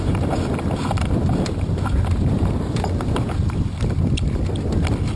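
Wind rumbling steadily on the microphone of a camera mounted on a moored boat rocking on choppy water, with irregular light knocks and clicks scattered through.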